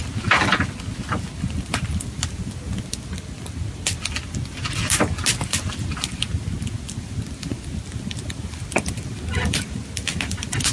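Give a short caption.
Wood campfire crackling, with irregular sharp pops and snaps.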